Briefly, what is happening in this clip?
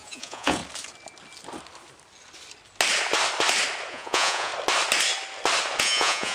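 Handgun shots fired in quick strings with short pauses between, as a shooter runs a practical pistol stage, and steel plate targets ringing with a clang when hit.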